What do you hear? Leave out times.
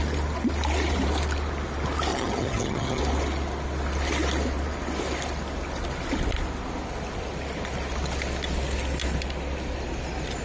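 Shallow stream water running and sloshing while a hooked brown trout is played to the bank, with a low rumble for much of the time and scattered sharp clicks and knocks.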